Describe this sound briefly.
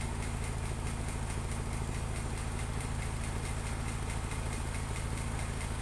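Engine of a portable band sawmill running steadily at idle, with a fast even beat.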